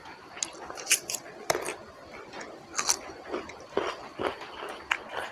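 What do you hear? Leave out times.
A person chewing and biting raw vegetables, close to a clip-on microphone, with irregular sharp crunches and mouth clicks.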